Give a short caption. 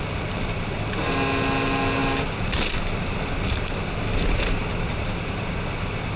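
Steady engine and road noise from a truck cab, heard through a dashcam.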